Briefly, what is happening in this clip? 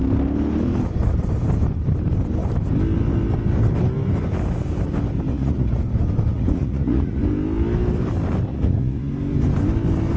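Yamaha Ténéré 700 World Raid's parallel-twin motorcycle engine running under load off-road, its pitch rising and falling again and again as the throttle is opened and closed.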